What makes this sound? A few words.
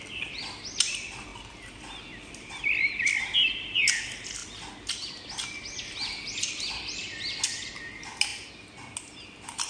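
bird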